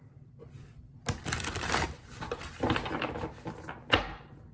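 Haindl Tarot cards being shuffled by hand: two stretches of papery riffling and rustling, then a single sharp slap of cards about four seconds in.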